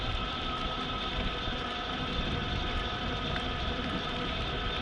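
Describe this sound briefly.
Wind rushing over the microphone of a bicycle moving at steady speed, with tyre and riding noise and a faint steady whine that holds one pitch throughout.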